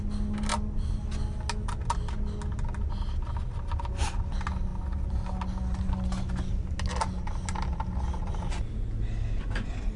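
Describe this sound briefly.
Hand ratchet wrench clicking in short, irregular runs as bolts on an engine's timing belt cover are turned, with knocks and clinks of metal parts being handled between them.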